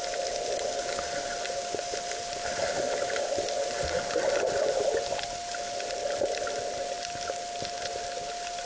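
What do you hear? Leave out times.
Underwater sound picked up through a camera's housing.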